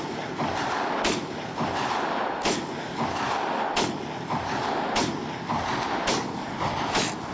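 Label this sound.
rifle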